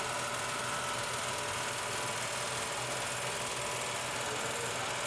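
A steady mechanical hum from a running motor, with constant tones that hold the same pitch throughout.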